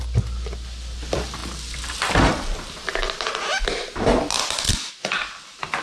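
Refrigerator door shutting with a thump about two and a half seconds in, which cuts off a low hum; then a run of light clicks and knocks as a plastic container is handled.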